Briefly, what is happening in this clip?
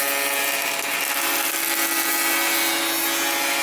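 MARTIN spindle moulder running with a steady whine, its milling head cutting a curved chair back leg that is guided by a template against the collar.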